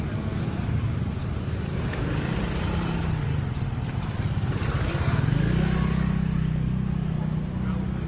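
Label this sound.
motorbike traffic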